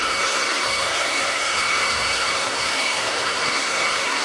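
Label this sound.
hair dryer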